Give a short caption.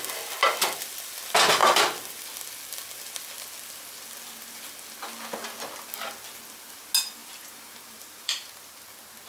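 Fried rice sizzling faintly in a hot pot while a slotted spatula scoops and scrapes it out.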